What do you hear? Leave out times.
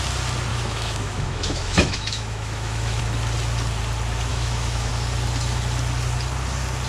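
Jeep Cherokee engine running at low speed while towing a log arch loaded with a heavy oak log, its low drone stepping up and down with the throttle.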